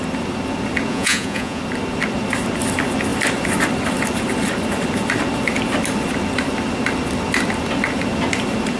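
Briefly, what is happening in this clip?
Small screwdriver turning a long screw out of a plastic scale-truck rear bumper, giving scattered light clicks and ticks with a few sharper clicks.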